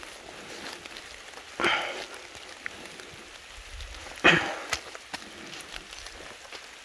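Footsteps and legs brushing through tall wet grass and brush, with two louder swishes about two and four and a half seconds in, over a faint patter of drizzle.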